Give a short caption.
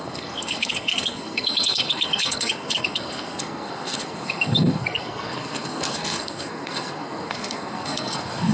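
A flock of European goldfinches twittering.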